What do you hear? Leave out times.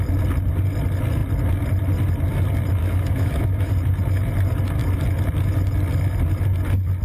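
Steady, loud low rumble of wind and road vibration on a seat-post-mounted GoPro Hero 2 in its housing as the bicycle rides along.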